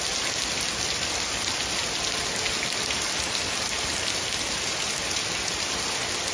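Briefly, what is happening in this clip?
Heavy rain pouring down on a street and pavement, a steady hiss of falling water.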